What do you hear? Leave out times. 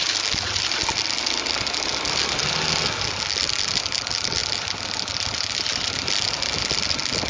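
Motorcycle engine running at low speed while the bike rides a rough dirt trail.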